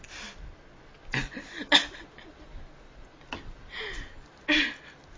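A woman giggling softly in short breathy bursts, with a few small clicks between them. The louder giggle comes near the end.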